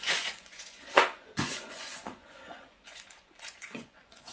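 Small plastic bag of battery terminal bolts crinkling and rustling in the hand, a few short crinkles in the first couple of seconds with the sharpest about a second in, then faint light handling of a printed card.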